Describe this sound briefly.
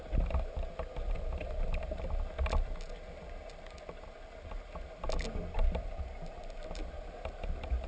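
Muffled underwater sound through a submerged camera housing: a low rumble with a steady hum.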